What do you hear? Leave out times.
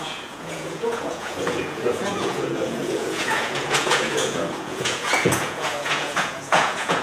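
Low murmur of voices in a council hall, with paper ballots rustling as they are taken from a ballot box and unfolded for counting.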